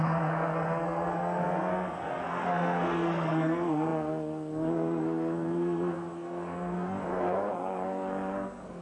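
Rally car engine revving hard as the car slides through a corner and accelerates away, the note dropping and climbing again with several gear changes.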